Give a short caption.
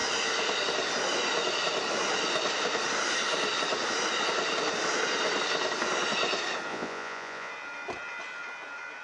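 A railroad crossing bell rings steadily as an Amtrak passenger train of Superliner double-deck cars passes.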